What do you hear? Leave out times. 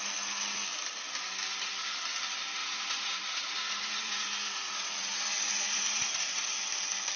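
Jaipan mixer grinder motor running steadily with its small steel dry-grinding jar, grinding hard brick chunks into fine powder.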